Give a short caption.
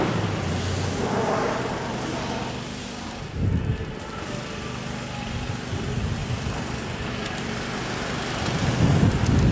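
Toyota Tundra pickup truck driving off down the street, its engine tone fading as it pulls away, over a steady rush of wind and road noise with two louder gusts on the microphone.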